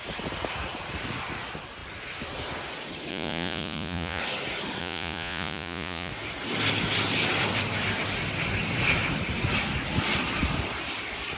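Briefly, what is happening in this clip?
LIAT ATR twin-turboprop airliner on low final approach, its propellers and engines droning.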